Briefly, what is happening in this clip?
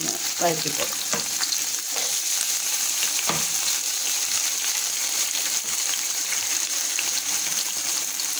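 Chopped green capsicum, tomato and garlic sizzling in hot oil in a frying pan, a steady hiss with a few light knocks from stirring.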